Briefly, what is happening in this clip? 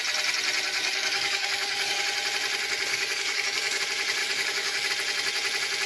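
Washing-machine motor rewired as a 12-pole three-phase motor, running steadily off its speed controller: a steady whine and hum with a high hiss.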